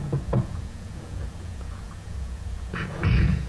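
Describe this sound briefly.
A few short clicks and knocks from computer-desk handling over a low steady hum.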